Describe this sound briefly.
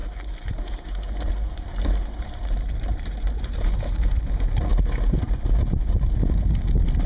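Sport-On Explorer II all-terrain handbike rolling over a gravel forest track: tyres crunching and the bike rattling, with a low rumble.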